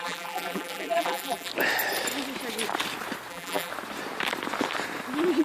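Footsteps of people and Great Danes walking on snow, irregular and fairly quiet, with faint voices in the background. A single sharp click stands out about four and a half seconds in.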